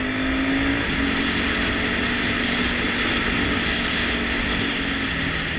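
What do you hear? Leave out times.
Dirt bike engine running under way, its note rising and falling over and over as the rider works the throttle through the gears.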